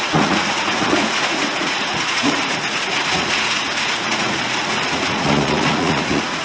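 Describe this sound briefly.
Steady rain falling, with low rumbles of thunder that swell and fade.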